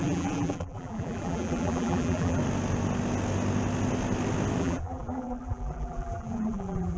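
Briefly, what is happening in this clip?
Ford Focus ST225's turbocharged five-cylinder engine pulling under load on track, its note climbing slowly with revs and falling away in several short breaks.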